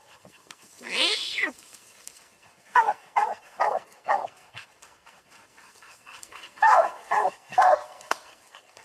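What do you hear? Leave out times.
Coonhounds barking treed at the base of a tree.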